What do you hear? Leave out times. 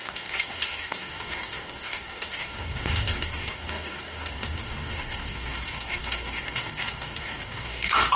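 Striped skunk moving and paddling in shallow bathwater in a bathtub: a run of small splashes, drips and light taps.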